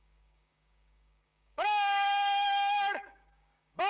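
A police parade commander's drill command: one loud, long-drawn shouted word held on a steady pitch for over a second, starting about halfway through and dropping in pitch as it ends. Before it, only a low steady hum.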